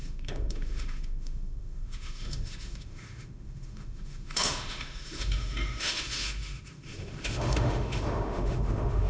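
Light metal clicks and scraping from hand tools and parts on a trailer wheel hub being reassembled, with one sharp click about halfway through and a fuller rubbing noise near the end.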